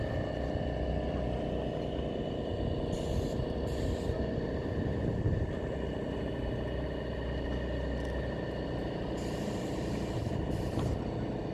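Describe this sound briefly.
Steady hum of an idling engine or machinery, with a faint steady whine over a low rumble.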